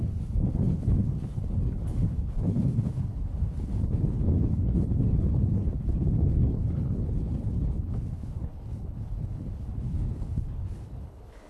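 Wind buffeting the microphone: a low, gusting rumble that swells and eases, dropping away near the end.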